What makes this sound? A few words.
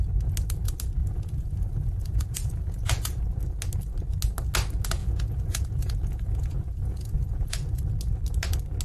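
fireplace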